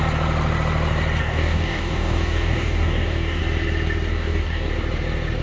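Heavy-duty wrecker's diesel engine idling steadily and loudly. It cuts in abruptly just after the start.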